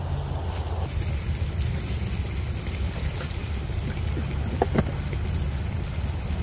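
Outdoor wind noise: a steady hiss and low rumble on the microphone, with a couple of brief high squeaks about five seconds in.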